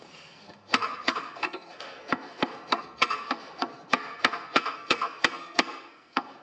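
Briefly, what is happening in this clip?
Hand tools working on the metal of a Karrier K6 engine's bottom end.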